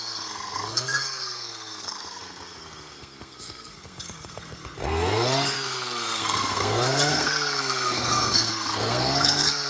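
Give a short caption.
Stihl FS 560 C brush cutter's two-stroke engine with a carbide circular saw blade, cutting brush and young tree trunks, its revs climbing and dropping back again and again.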